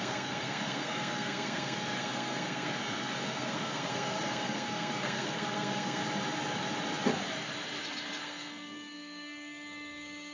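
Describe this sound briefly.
Horizontal metal-cutting bandsaw running, a steady mechanical whine and hiss with a held tone.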